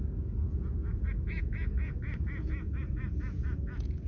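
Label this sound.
duck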